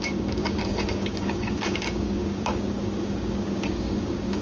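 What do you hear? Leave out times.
Irregular light clicks and scrapes of a hook pick and tension tool working the pins of a pin-tumbler lock, over a faint steady hum.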